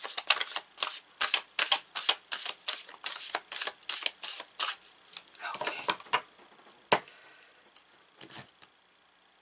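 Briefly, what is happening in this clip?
Tarot cards being hand-shuffled.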